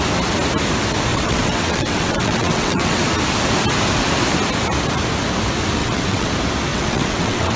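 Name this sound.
rushing noise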